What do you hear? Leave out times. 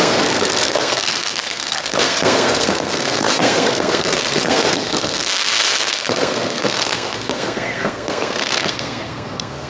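Fireworks and firecrackers going off in many sharp, irregular bangs and cracks.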